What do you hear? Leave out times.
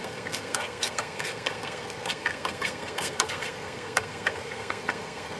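Wooden spatula stirring a thick red garlic sauce in a pan.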